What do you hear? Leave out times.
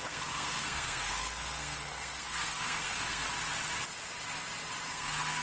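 Sawmill vertical band saw running, its blade ripping through a log fed along the table.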